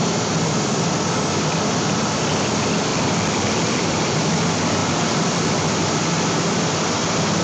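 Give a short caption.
Seine skiff's engine running hard and steady under load as the boat pulls against a tow rope made fast to a piling, with its wash churning the water astern.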